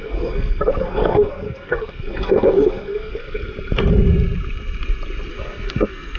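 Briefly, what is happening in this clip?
Underwater sound through an action camera's waterproof housing: muffled water movement and bubbling from a swimmer, with irregular low knocks and swells.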